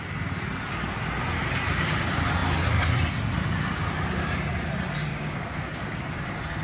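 Road traffic going by: a vehicle's engine rumble swells to its loudest about two and a half seconds in and then eases, with one short sharp click near the peak.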